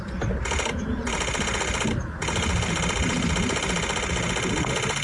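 A rapid, high-pitched pulsing buzz that switches on about half a second in, breaks off twice briefly and stops abruptly near the end, with one sharp click shortly before it stops.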